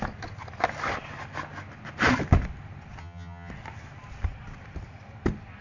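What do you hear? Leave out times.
Handling noise from unpacking a laptop charger: a cardboard box and the power brick and cable being moved about, giving irregular knocks and rustles.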